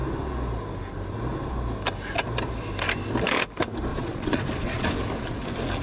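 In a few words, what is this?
car chime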